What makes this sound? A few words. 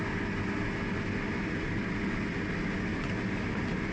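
simmering pot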